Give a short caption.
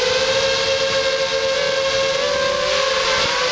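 FPV racing quadcopter's brushless motors and propellers whining, heard on board.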